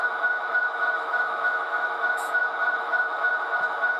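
Steady diesel engine sound from the Soundtraxx Tsunami DCC sound decoder in an HO-scale Athearn Genesis SD70ACe model locomotive, played through its small onboard speaker: an even hum with a strong high ringing tone.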